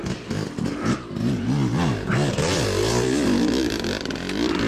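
Yamaha YZ250 two-stroke dirt bike engines revving hard and dropping back again and again, as the throttle is worked under load on a steep, rocky trail climb.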